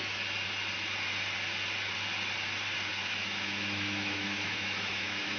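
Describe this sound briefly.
Hoover Dynamic front-loading washing machine on its final rinse: the motor turns the drum of wet laundry with a steady hum and hiss.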